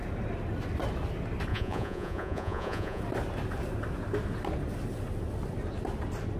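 Tennis rally on a clay court: racket strings striking the ball, about every one and a half seconds. Loud hits from the near player alternate with fainter hits from the far end, over a steady low background.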